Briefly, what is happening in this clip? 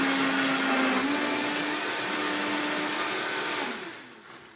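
Countertop blender running at high speed, grinding canned salmon with its bones, eggs and tapioca flour into a thick paste.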